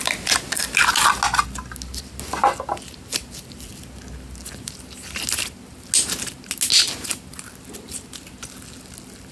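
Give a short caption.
Glossy pink slime being pulled from a plastic mould and squeezed by hand, making irregular short sticky, wet bursts.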